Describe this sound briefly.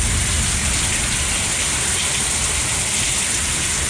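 Heavy rain pouring steadily.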